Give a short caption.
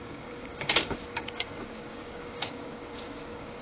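Clicks and knocks of a hand handling a handheld multimeter's test leads and plugs.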